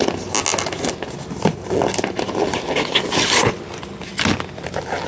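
Paper and thin cardboard packaging being handled and unfolded, rustling and crinkling in short irregular bursts, the loudest a little under three and a half seconds in.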